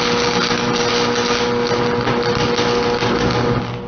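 Aluminum stick-welding arc from a Hobart 4043 aluminum electrode on DC electrode positive, crackling steadily, then breaking off about three and a half seconds in. A steady low hum runs underneath and continues after the arc stops.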